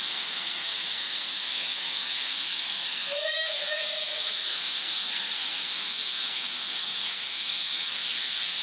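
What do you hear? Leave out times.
Merchant Navy class steam locomotive 35028 Clan Line venting steam: a loud, steady high hiss that holds unbroken throughout.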